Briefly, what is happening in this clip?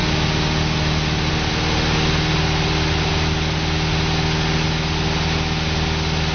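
Piper PA-28's piston engine and propeller droning steadily in flight, heard inside the cabin.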